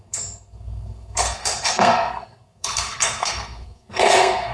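Metal spanner working the cable anchor nut on a bicycle V-brake, loosening it to free the brake cable: a string of sharp metallic clicks and short rasps, the loudest about two seconds in and just past four seconds.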